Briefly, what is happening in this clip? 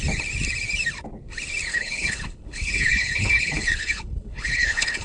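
Handling noise from a phone camera's microphone rubbing against a knit sweater.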